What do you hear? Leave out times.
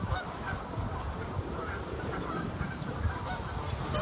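A flock of Canada geese honking, many short overlapping calls throughout.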